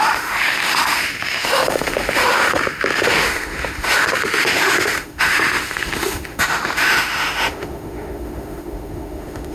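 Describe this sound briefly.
Footsteps crunching in frozen, frosty snow.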